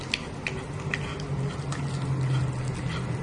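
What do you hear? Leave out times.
A cat chewing a cooked shrimp, with many small wet clicks and smacks of its jaws.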